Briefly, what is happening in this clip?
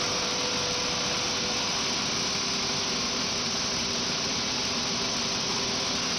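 PET bottle recycling and washing line machinery running: a loud, steady rushing din with a constant motor hum under it.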